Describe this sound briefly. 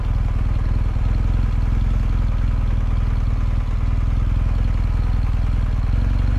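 BMW R1200GS boxer-twin engine running while under way.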